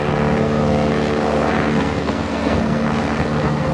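One long, steady blast of a cruise ship's deep horn, with wind buffeting the microphone underneath.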